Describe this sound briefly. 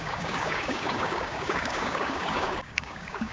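A baitcasting reel during a cast.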